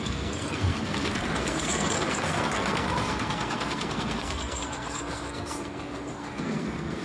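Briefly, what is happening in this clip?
Electric model train running on its track.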